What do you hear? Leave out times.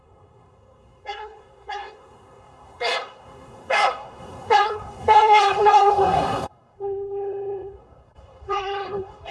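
Train horns sounding a series of blasts, many of them two-tone, some faint and distant and others loud and close.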